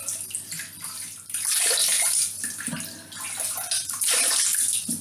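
Warm water splashed onto the face from cupped hands over a sink, rinsing off facial cleanser: two bursts of splashing, the first about two seconds in and the second near the end, with quieter trickling between.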